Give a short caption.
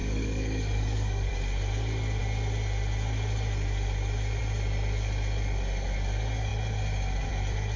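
Supercharged three-cylinder engine of a 2006 Sea-Doo RXT jet ski idling steadily out of the water on its trailer, fed cooling water by a garden hose.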